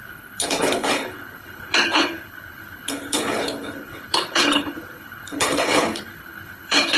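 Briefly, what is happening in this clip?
Glass crucibles clinking and scraping against metal crucible tongs, a wire rack and the perforated plate of a glass desiccator as they are lifted and set down one by one.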